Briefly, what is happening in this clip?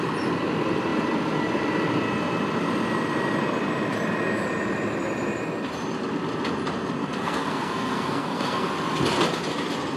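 Peterbilt 320 garbage truck with an Amrep automated side-loader working carts: the truck's engine runs steadily and picks up as it drives off.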